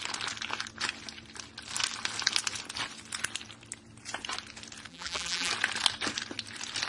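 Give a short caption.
Hands squeezing clear slime packed with faceted plastic gem beads: a dense, continuous crackling with many small clicks.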